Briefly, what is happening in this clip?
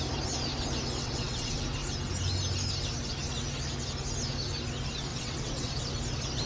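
A dense chorus of white-eyes (Zosterops, pleci) chirping and twittering over one another without pause, high-pitched and busy.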